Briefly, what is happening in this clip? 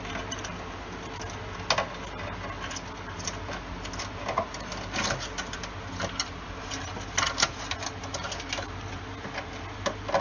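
Cockatiel pecking and nibbling at the plastic roof of a toy house.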